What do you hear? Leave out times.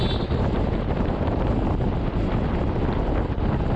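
Wind buffeting the action camera's microphone on a moving Honda ADV160 scooter, with engine and road noise underneath.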